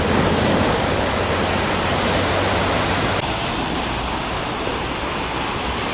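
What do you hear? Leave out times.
Small sea waves breaking and washing up a sandy beach, a steady surf hiss.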